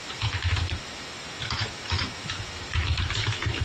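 Computer keyboard typing: faint key clicks in three short bursts as a short phrase is typed.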